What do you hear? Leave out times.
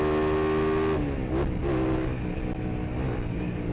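Sport motorcycle's engine accelerating under the rider.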